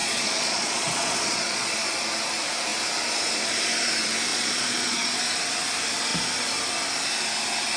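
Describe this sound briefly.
Stick vacuum cleaner running steadily on carpet.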